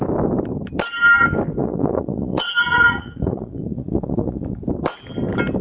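Sig Sauer P220 .45 ACP pistol fired about five times at a steel spinning-pinwheel target. Hits ring the steel plates with a bright metallic clang, two of them ringing on clearly, over a steady rumble of wind on the microphone.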